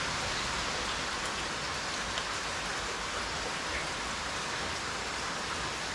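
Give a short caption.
Steady rain, a continuous even hiss.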